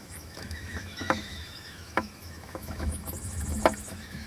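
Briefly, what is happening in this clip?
Light clicks and knocks as gloved hands fit small parts to a wooden block on a PVC-pipe frame.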